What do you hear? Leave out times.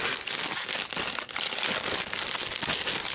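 Clear cellophane bag crinkling continuously as hands open it and slide out a stack of paper doilies, a dense crackle of many small clicks.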